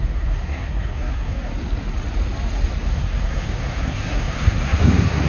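Wind buffeting the microphone with a steady low rumble, over the wash of small Black Sea waves breaking on the rock boulders of the shore, which grows louder near the end.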